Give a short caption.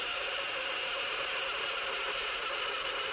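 A metal block pressed onto dry ice, screeching steadily as the dry ice turns to gas against the warmer metal and sets it vibrating.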